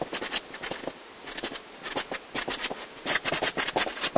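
Pen writing on a sheet of grid paper: many short scratchy strokes in quick runs, with brief pauses between words.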